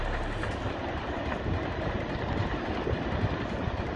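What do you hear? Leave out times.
Continuous rumbling of a large landslide as earth, debris and houses slide into the sea.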